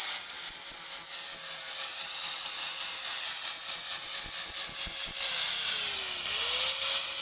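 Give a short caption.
Handheld electric angle grinder running against a metal flagpole pipe: a loud hissing grind over a steady motor whine.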